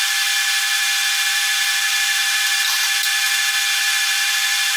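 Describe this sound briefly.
TIG welding arc burning steadily: an even hiss with several steady high-pitched whining tones, and a few faint ticks.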